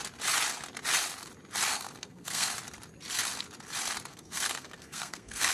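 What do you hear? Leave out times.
Wet river pebbles being raked by hand across a perforated metal sieve tray.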